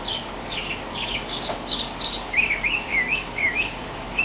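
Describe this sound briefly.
Northern mockingbird singing: a steady run of short, sharp phrases, each repeated several times before the next begins.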